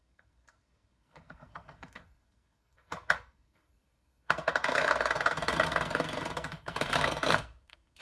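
Cordless drill working at a stubborn screw in a BSA A70L motorcycle engine's primary case: short bursts of rapid clicking, then a loud fast rattle lasting about three seconds, and one more short burst near the end.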